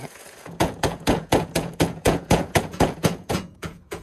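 Pretzels being crushed to crumbs inside a doubled zip-top plastic bag: a fast, even run of sharp knocks, about five a second, starting about half a second in.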